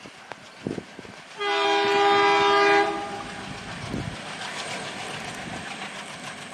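WDM-3A diesel locomotive sounding its horn in one steady blast of about a second and a half, about one and a half seconds in. Before and after the blast, the steady sound of the diesel engine and train running on the track as the train approaches.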